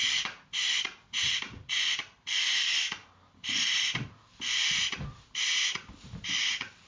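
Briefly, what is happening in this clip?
Breath puffed in repeated bursts into a 24-inch latex balloon being blown up by mouth. Short, quick puffs come first, with a couple of brief pauses.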